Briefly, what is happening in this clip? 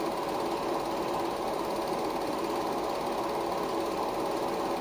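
16mm film projector running: a steady mechanical whirr with a constant tone through it, even and unchanging throughout.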